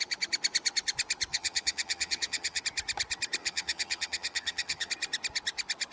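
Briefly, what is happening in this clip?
Eurasian three-toed woodpecker nestlings begging for food from inside the nest hole: a rapid, unbroken stream of high calls.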